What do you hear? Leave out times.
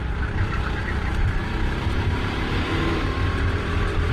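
Go-kart engine heard from the driver's seat, revving up and falling away again and again as the kart accelerates and slows through a lap, its pitch rising and dropping in long sweeps.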